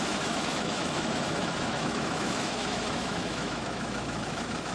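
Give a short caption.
Diesel engine of a self-loading concrete mixer running steadily at low revs.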